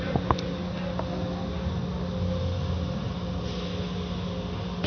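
Automatic car wash heard from inside the car: water and foam splashing over the windshield and hood over a steady machinery hum. A couple of sharp knocks come about half a second in, and a louder swish near the end.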